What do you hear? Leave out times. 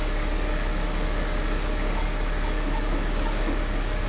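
Rotator wrecker's diesel engine running steadily.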